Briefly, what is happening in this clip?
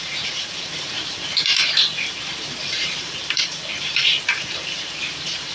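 Small sharp clicks of a Jackly JK-6022 precision screwdriver set being handled, metal bits and handle against its plastic case.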